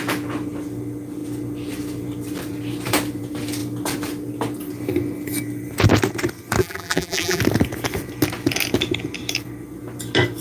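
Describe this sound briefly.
Handling noise of a phone being picked up and set down on a kitchen counter.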